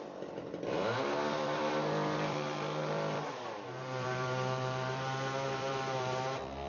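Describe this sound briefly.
Chainsaw cutting a window opening, its engine revving up and dropping back low again and again.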